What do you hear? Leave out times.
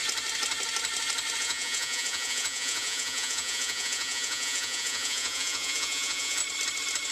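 Electric drill spinning a small single-cylinder four-stroke engine with its head off, the piston and valves clattering as it turns over.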